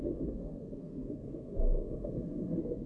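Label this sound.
bait feeder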